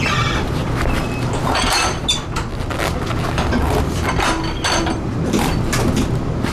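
Clatter of utensils and dishes: several sharp clinks and knocks that ring briefly, loudest about two seconds in and again at four and a half seconds, over a steady background noise.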